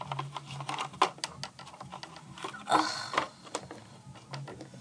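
Small plastic toy figures and accessories being handled and set down on a wooden floor: quick irregular clicks and taps, with a short rustling scrape about three seconds in, over a steady low hum.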